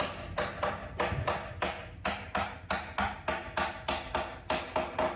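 Hammer blows on the wooden panels of a subwoofer cabinet being assembled, a steady run of sharp strikes at about three a second, each with a short ring.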